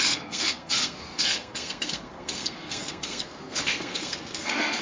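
Aerosol spray can of clear coat spraying in short hissing bursts, about two to three a second.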